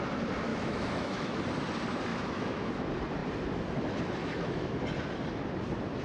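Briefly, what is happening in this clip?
Electric-locomotive-hauled container freight train passing, its wheels clicking over rail joints.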